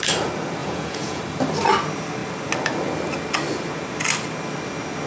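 A handful of faint clicks and light scrapes from a stainless-steel garlic press as it is squeezed and a knife scrapes the minced garlic off it.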